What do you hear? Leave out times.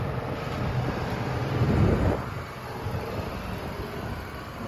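International Harvester 956XL tractor's six-cylinder diesel engine running steadily under load as it pulls a New Holland small square baler through hay, with wind buffeting the microphone.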